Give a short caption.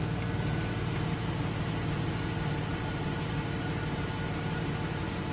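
Chevrolet vehicle's engine idling steadily, heard from inside the cab.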